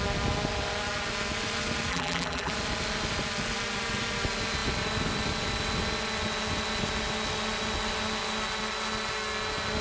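3DR Solo quadcopter's four electric motors and propellers running in flight: a steady hum of several tones held at an even pitch, with a rough rumble underneath.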